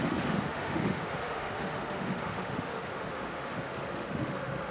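A small passenger boat underway: a steady engine hum under the rush of water and wind on the microphone.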